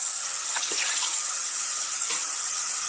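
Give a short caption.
Steady hiss from shrimp being cooked and handled in water.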